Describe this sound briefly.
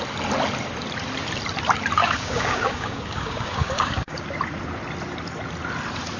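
Water lapping at shoreline rocks.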